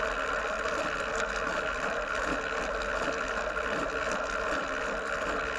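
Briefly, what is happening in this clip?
Steady wind and road noise picked up by an action camera mounted on a moving road bike.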